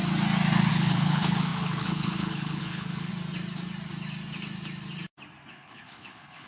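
A motor vehicle's engine passing by: a steady low hum that is loudest about a second in, then fades, and is cut off abruptly about five seconds in, leaving only a quiet outdoor background.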